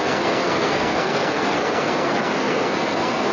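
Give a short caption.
Ocean surf.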